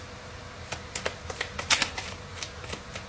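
A tarot card deck being shuffled by hand: a run of quick, dry card snaps and flicks that starts about half a second in and is busiest around the middle.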